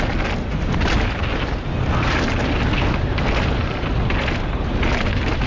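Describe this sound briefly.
Wind rushing and buffeting over a helmet-mounted action camera's microphone at downhill mountain-bike speed, mixed with the rattle and irregular knocks of the bike and tyres over a rough, rocky trail.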